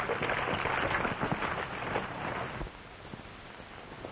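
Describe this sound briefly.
Horses galloping.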